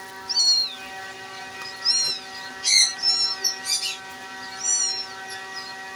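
Injured tabby cat mewing: a series of short, high-pitched cries, about one a second.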